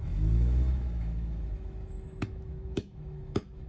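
A motor vehicle passes with a low rumble during the first couple of seconds. After that a shoe repairer's small hammer strikes four sharp, evenly spaced taps on a tool held against a sneaker.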